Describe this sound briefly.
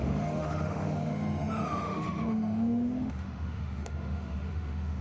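Dodge Ram Rumble Bee's Hemi V8 accelerating hard on a drag strip run.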